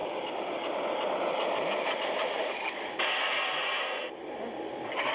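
LGB garden-scale model train running on the track, a steady rolling rumble of wheels and motor. About three seconds in, a louder noisy stretch starts abruptly and cuts off after about a second.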